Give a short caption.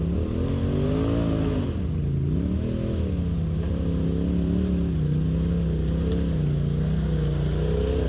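Side-by-side UTV engine working up a steep rutted dirt climb.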